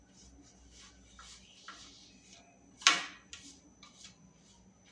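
Silicone brush swishing and scraping over a nonstick air fryer tray as oil is spread on it, in soft, irregular strokes, with one sharp knock about three seconds in.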